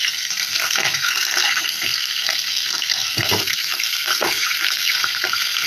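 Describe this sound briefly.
Chicken pieces sizzling and crackling in hot cooking oil in a steel pot, with a steady hiss and many short pops and clicks as pieces go in.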